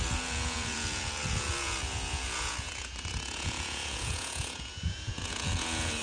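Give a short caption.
Washing-machine motor spinning a red abrasive polishing wheel on a drill chuck, with rusty pliers held against the wheel: a rough grinding hiss over the motor's whine, whose pitch sags and rises again. The grinding breaks off briefly several times.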